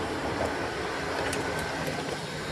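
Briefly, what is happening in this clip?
Steady low rumble of road traffic.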